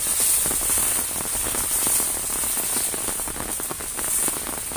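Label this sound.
rain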